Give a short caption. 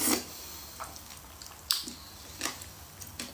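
Close-up crunching as a person chews crisp pickled cucumber peel, many sharp crunches in quick succession.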